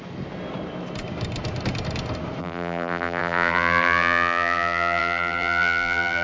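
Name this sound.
siren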